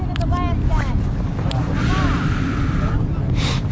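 Wind rumbling on the microphone, with faint, indistinct voices of people on the sideline. A short rush of hiss comes about halfway through, and another brief one near the end.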